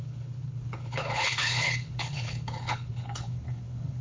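A metal water-pump wear plate and its gasket being slid down an outboard's drive shaft and set onto the gear case. A scraping rattle comes about a second in, then a few light metallic clinks, over a steady low hum.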